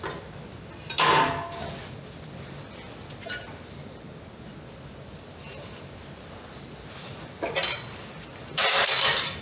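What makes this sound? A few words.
welding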